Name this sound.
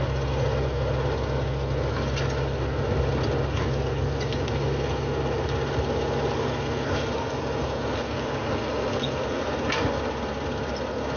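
excavator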